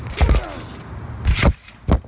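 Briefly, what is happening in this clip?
Phone microphone being knocked and rubbed as the phone is swung about.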